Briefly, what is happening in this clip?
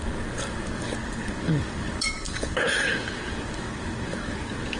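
Eating pozole with a metal spoon.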